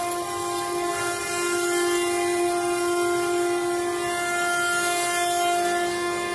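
Six-spindle 4-axis CNC carving machine running, its router spindles giving a steady high-pitched whine while the cutters carve wooden statues, with a hiss of cutting that swells at times.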